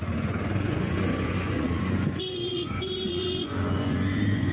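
Scooter engine and road noise while riding, with a vehicle horn honking twice, briefly, a little after halfway in, followed by a lower held tone lasting about a second and a half.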